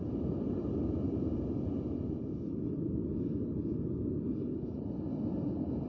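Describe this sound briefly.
Gas burner of a backyard metal-melting furnace being lit and run up to heat a crucible of aluminum ingots.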